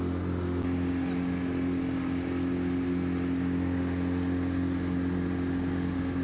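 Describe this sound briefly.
Motorboat engine running steadily at speed, its hum holding one pitch, over the rush of water along the hull.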